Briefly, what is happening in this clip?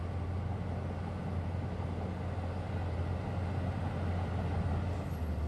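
Shantui crawler bulldozer's diesel engine running steadily under load as it pushes a pile of soil, with a deep low drone.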